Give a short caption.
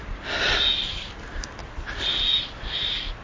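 A man's heavy, excited breathing in short, irregular puffs while he fights a large salmon on a fly rod.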